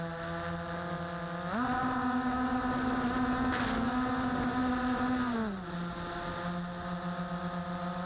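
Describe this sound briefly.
Blade 350 QX quadcopter's four electric motors and propellers, recorded from a camera mounted on the airframe: a loud, steady buzzing whine with many overtones.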